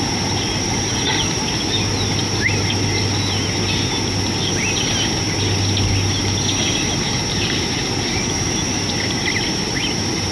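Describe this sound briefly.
Outdoor bush ambience.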